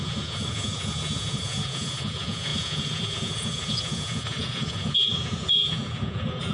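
Gas brazing torch burning with a steady hiss while its flame heats an aluminium car AC pipe joint and the filler rod. Two short, sharp, louder sounds cut in about four and a half and five and a half seconds in.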